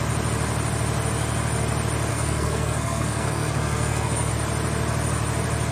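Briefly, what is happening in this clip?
Mobile car-shell baler's hydraulic power unit running steadily with a constant hum while its grapple crane works.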